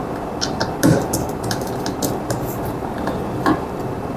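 Light clicks and taps of a small screwdriver and a laptop hard drive's metal case being handled as the screws on its back are undone: a dozen or so short ticks, the sharpest right at the start and about a second in.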